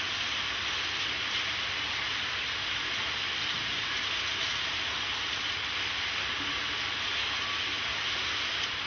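Steady rushing hiss of steam pouring out of the open, hot pot of a copper pot still.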